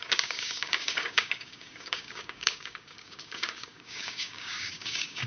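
A sheet of paper being folded, creased and flattened by hand, with a steady scatter of crisp crackles and rustles.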